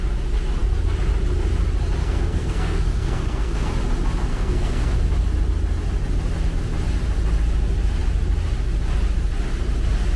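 Darjeeling Himalayan Railway toy train running, a steady low rumble. Near the end, a steady high tone starts and holds.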